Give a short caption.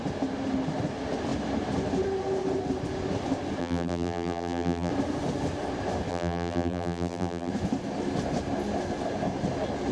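Express passenger train running along the line, heard from on board: a steady rolling rumble of the coach with the repeated click of its wheels over the track.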